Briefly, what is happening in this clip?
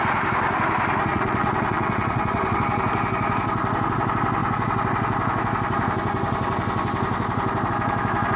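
1963 Bolens Husky 600 lawn tractor's Briggs & Stratton engine running steadily.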